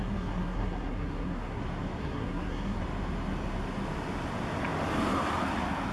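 Steady street traffic noise, with a vehicle passing a little louder near the end.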